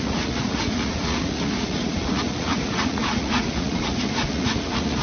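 Small paintbrush stroking acrylic paint onto canvas: a run of short, faint scratchy strokes, busiest in the middle, over a faint low hum.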